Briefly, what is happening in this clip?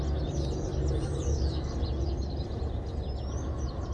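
Small birds chirping and twittering outdoors: many quick high calls, some of them falling notes, over a steady low background rumble.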